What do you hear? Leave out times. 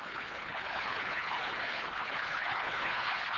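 Ocean surf: waves breaking and washing up a sandy beach, a steady rushing that grows louder.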